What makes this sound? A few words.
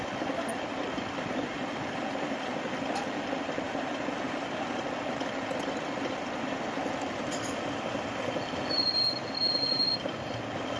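lathe drilling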